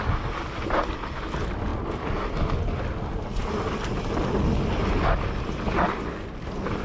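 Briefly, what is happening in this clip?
Wind buffeting the microphone of a camera on a mountain bike riding fast down a dirt trail, a loud steady rush, with rumble and occasional sharp knocks and rattles from the bike going over rough ground.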